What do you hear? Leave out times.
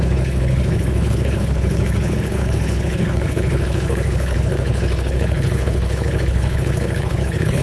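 Ducati Panigale V4's V4 engine idling steadily through an FM Project aftermarket exhaust.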